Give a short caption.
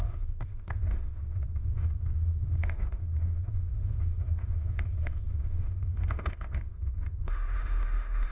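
Steady low rumble and rattle of small air-tyred wheels rolling over concrete paving stones, heard through a camera fixed to the vehicle. First a Kettler pedal go-kart, with many sharp knocks as it jolts over the stones.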